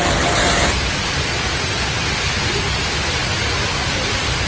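Steady rushing of a tall indoor waterfall, the Rain Vortex, pouring down into its pool. About a second in it drops a little in level.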